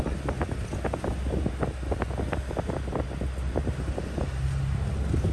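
A car driving fast, heard from inside the cabin: a steady low engine and road rumble with wind buffeting the microphone and many short knocks and rattles.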